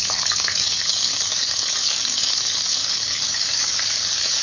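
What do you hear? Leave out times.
Fresh curry leaves sizzling in hot coconut oil in a wok.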